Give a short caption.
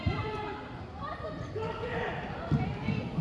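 Indoor basketball game in a gym: many voices from spectators and players mixed with a basketball bouncing on the hardwood court and a few sharp knocks, echoing in the hall.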